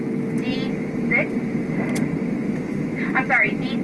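Steady low cabin noise of a Boeing 737-800 taxiing after landing, with a faint steady hum. Brief bits of a cabin PA announcement come through over it, loudest near the end.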